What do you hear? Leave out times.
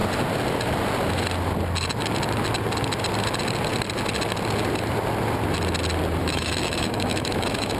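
Honda CBF600S inline-four engine running while riding, heard through the GoPro's sealed waterproof housing: a loud, dense rushing noise over a low engine hum.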